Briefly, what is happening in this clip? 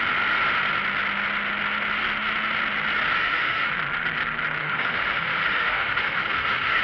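Citroën Saxo VTS rally car's four-cylinder petrol engine driven hard on a stage, heard from inside the cabin. The engine note rises and drops repeatedly over a steady wash of engine and road noise.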